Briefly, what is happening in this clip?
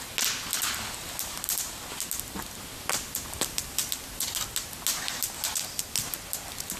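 Wood campfire crackling: irregular sharp pops and snaps from the burning wood, sometimes several in quick succession, over a low steady background.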